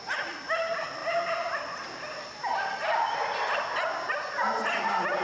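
A dog barking in high yips, many in quick succession and in several runs, starting about half a second in.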